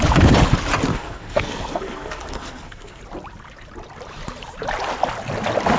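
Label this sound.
water splashing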